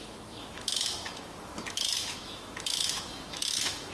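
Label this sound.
ratchet wrench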